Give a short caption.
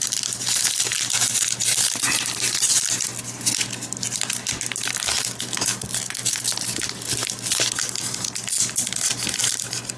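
A foil Pokémon booster pack wrapper crinkling and tearing as it is opened by hand.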